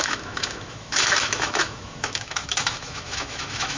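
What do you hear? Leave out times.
A knife cutting through the crisp, browned crust of a pan-baked flatbread: irregular crackling and crunching.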